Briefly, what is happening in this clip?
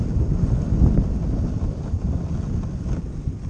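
Wind buffeting the microphone of a moving dog sled, over the steady rush of the sled runners sliding on snow.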